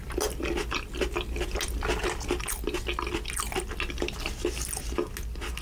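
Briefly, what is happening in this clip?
Close-miked eating: a person biting and chewing seafood-boil food coated in butter sauce.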